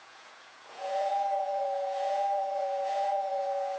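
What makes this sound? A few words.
toy train whistle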